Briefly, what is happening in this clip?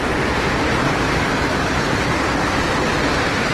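O-scale three-rail model trains running on the layout's track, a steady running noise.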